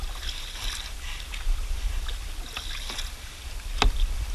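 Kayak paddles dipping into the sea and splashing with each stroke, over a steady low rumble of wind on the microphone. A single sharp knock comes about four seconds in.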